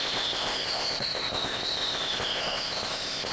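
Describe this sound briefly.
Fireworks barrage firing continuously: dense crackling and popping.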